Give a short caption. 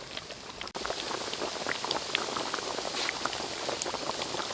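Battered chicken pieces deep-frying in a wok of hot oil: a steady sizzle full of small crackles and pops from the bubbling oil.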